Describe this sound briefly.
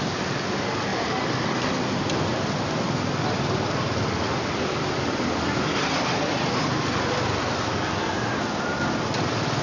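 Skewers of meat and sausage sizzling over a charcoal grill, a steady hiss, with a few sharp clicks of metal tongs against the skewers and grill grate.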